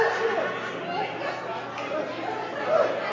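Indistinct chatter of many people talking at once in a crowded room.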